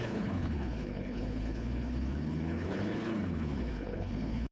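2003 Nissan Patrol Y61's 3.0 litre four-cylinder turbodiesel engine revving up and easing off twice as the 4x4 crawls over rocks. The sound cuts off suddenly near the end.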